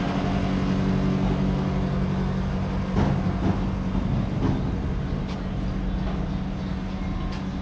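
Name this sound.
motor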